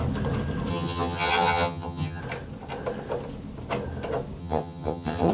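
Small metal clicks and light rattling of smart deadbolt hardware being handled and fitted against a door, with one sharp click a little under one and a half seconds in.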